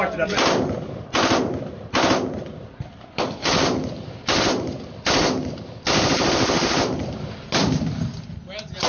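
HK33K 5.56 mm rifle firing a string of about ten shots, irregularly spaced roughly a second apart, each followed by an echo. Near the middle there is about a second of steady rushing noise.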